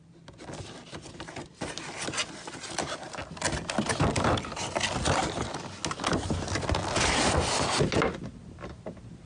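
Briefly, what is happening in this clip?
A cardboard toy box being handled and opened by hand.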